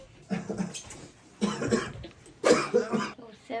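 A child making short, breathy vocal bursts, about four of them a second or so apart. A woman starts talking near the end.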